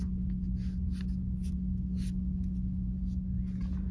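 Soft rubbing and scuffing of hands rolling a clay slab around a paper-wrapped bottle, a few faint brushes scattered through, over a steady low hum.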